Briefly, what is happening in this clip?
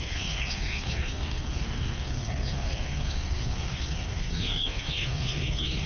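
Steady high-pitched chorus of insects with birds chirping now and then.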